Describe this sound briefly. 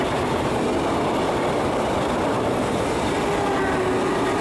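SBB ICN (RABe 500) tilting electric train passing through a station at speed.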